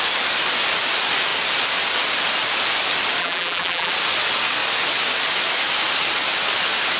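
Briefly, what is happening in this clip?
Steady hiss of a cutting torch burning through a rotating steel pipe.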